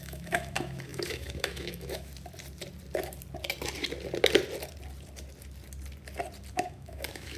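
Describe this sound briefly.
Clear slime packed with foam beads being stretched, folded and squeezed by hand: a dense, irregular crackling and popping with sticky tearing.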